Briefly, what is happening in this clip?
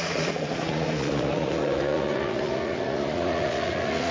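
Several sport motorcycles running laps of a race track, their engines revving up through the gears and passing by. The overlapping engine notes keep rising and falling in pitch as the bikes accelerate and go past.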